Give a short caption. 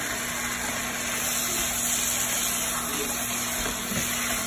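Raw goat liver pieces sizzling in a frying pan of hot oil-and-spice masala, a steady hiss, with a faint steady hum underneath.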